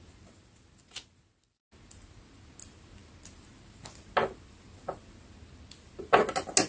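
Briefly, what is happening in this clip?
Metal tweezers tapping and scraping on a clear sticker laid on a small notebook page, with crinkles of the sticker film.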